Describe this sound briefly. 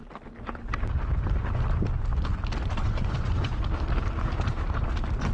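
Mountain bike riding over rough trail, with constant clicks and rattles of the bike and tyres over stones.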